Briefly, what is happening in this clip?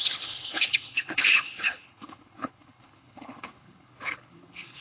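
A young macaque screaming.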